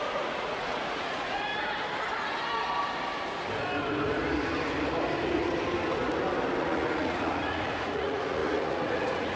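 A crowd of spectators shouting and cheering in an indoor pool hall, many voices overlapping, growing a little louder about three and a half seconds in.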